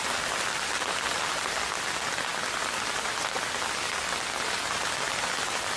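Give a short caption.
Steady rain falling: an even hiss dense with small individual drop hits.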